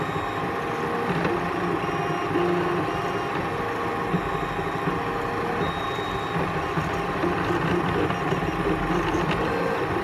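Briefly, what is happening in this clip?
CTC 3D printer printing: its stepper motors give short whining tones that jump in pitch as the print head moves back and forth, over the steady hum of the print-head cooling fans.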